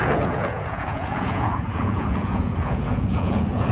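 Airplane flying over, a loud steady engine noise.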